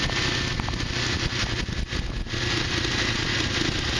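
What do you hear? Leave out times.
Motorcycle engine running as the bike is ridden along a dirt road, its note stepping up and down with the throttle over a steady rush of wind and road noise.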